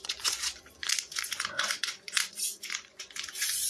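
Clear plastic packaging pouch crinkling and crackling in the hands as it is handled and pulled open, in irregular crackles.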